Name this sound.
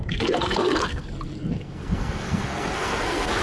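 river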